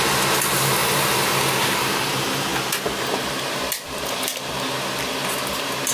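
Steady fan-like hum, with a few sharp clinks of a metal spoon against cookware, most of them between about two and a half and four and a half seconds in.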